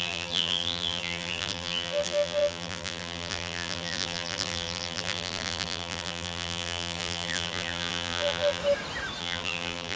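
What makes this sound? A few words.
hoopoe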